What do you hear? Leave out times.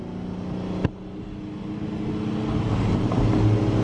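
Two cars' engines run side by side at a steady cruise.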